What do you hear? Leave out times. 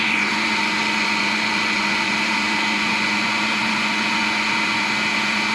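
Electric food processor motor chopping boiled chicken and green beans.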